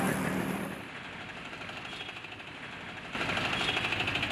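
A motorbike passes at the start. About three seconds in, a small engine suddenly comes in, running with a rapid, even pulsing.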